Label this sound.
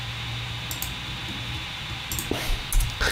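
click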